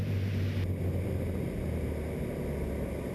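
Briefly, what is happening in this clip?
Cabin sound of a Cessna 310Q's twin piston engines and propellers on landing: a loud, steady drone.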